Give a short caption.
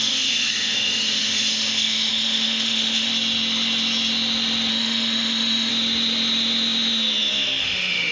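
Benchtop table saw running with a steady high whine while a fiberglass fireworks mortar tube is fed through to cut off its base.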